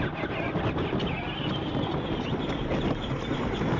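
Kids' John Deere Gator ride-on toy rolling over a bumpy dirt trail: a steady rough rumble of its plastic wheels, with the load of cut logs knocking and rattling in its plastic bed.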